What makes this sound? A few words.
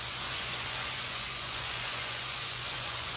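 pressure washer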